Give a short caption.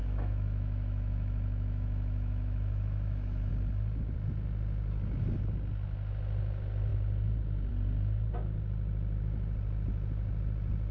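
Yanmar B55W-2 wheeled excavator's diesel engine running steadily while the hydraulic boom and bucket are worked.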